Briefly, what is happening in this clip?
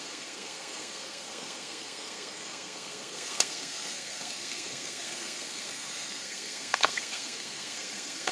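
Steady rushing of a shallow flowing stream.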